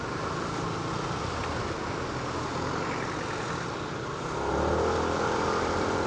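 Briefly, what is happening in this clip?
Rusi ADX150 scooter's 150 cc liquid-cooled engine running at low speed in stop-and-go traffic.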